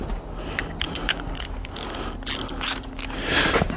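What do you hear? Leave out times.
Socket ratchet clicking and metal tools clattering as the spark plug is taken out of a lawnmower engine, irregular clicks with a few louder bursts.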